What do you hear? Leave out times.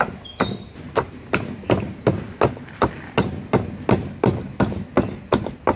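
Wooden pestle pounding garlic cloves in a small wooden mortar.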